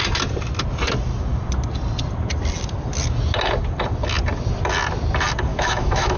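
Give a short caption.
Hand ratchet clicking in rapid runs as screws are backed out.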